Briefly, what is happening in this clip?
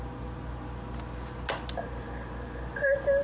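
A few sharp, separate plastic clicks as the power switch on the underside of a BIGmack switch is turned on and the unit is handled.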